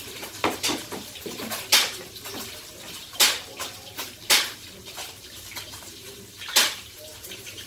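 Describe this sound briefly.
Steady sizzle of small goby fish frying in hot oil, broken by about seven sharp clicks spread irregularly across the stretch.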